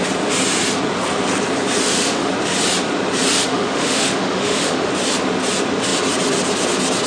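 A paper towel wiping wet pumice slurry off a lacquered wooden cabinet top, in a run of swishing strokes that quicken toward the end.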